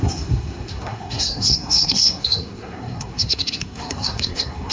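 A caged sogon (sogok ontong) songbird singing: groups of high, quick chirps and short rapid trills, some notes swooping down, with short pauses between phrases.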